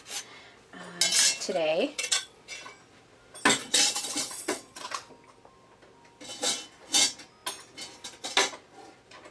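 Metal mesh kitchen strainer clattering and clinking against the stainless steel counter and nearby containers as it is set aside and keeps falling over: a string of separate knocks and clinks, some with a short metallic ring.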